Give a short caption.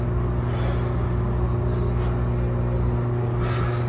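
Steady low electrical hum in a small room, with a few faint soft shuffles of footsteps in socks on carpet.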